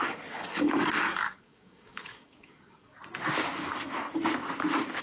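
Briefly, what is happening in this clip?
A modelling tool scraping and rubbing on the leather-hard clay of a sculpted bird's head in two bursts.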